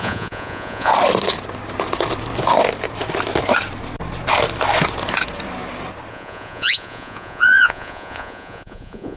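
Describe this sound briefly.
Plastic hair rollers cracking and crunching under a car tyre.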